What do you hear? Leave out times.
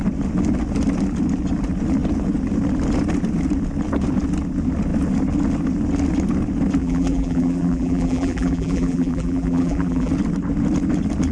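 Mountain bike descending fast on a rough trail: a loud, steady low rumble of wind and tyre noise on the microphone, broken by frequent knocks and rattles from the bike.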